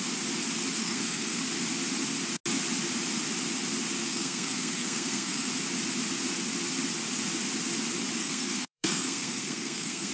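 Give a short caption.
Steady rush of the waterfall at Brooks Falls, the river pouring over the ledge, picked up by a livecam microphone.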